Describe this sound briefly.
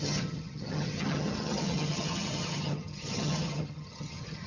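1986 Chevy K5 Blazer's 350 small-block V8 with headers and Flowmaster exhaust, cold and running rough on bad ethanol gas through a plugged-up Quadrajet carburetor.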